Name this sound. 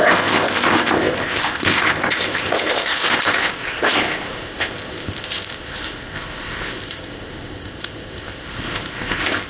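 handling noise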